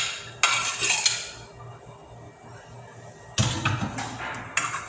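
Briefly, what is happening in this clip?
A cooking utensil scraping and clinking against a stainless steel skillet while cooked ground beef is scooped out, in several separate clatters.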